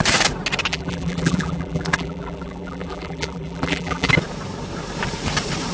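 Kitchen clatter: dishes and cooking utensils clinking and knocking at irregular moments, the loudest knock about four seconds in. A faint sizzle from the skillet builds near the end.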